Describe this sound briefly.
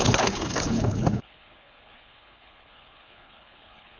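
Loud, dense crackling and pattering noise with many sharp clicks.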